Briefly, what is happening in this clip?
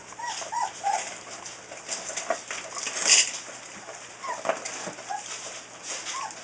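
Newfoundland puppies giving many short, high squeaks and whimpers as they jostle under their mother to nurse, amid soft rustling.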